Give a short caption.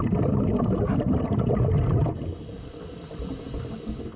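Low underwater rumble and gurgle of churning water and rising air bubbles around a submerged camera.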